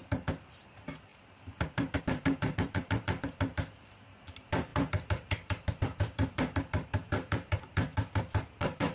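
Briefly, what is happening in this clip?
Metal meat tenderizer mallet pounding raw pork chops on a wooden chopping board.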